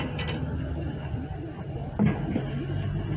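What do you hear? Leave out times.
A kazan full of crayfish at a rolling boil gives a steady low bubbling. A metal utensil clinks against the pot a few times.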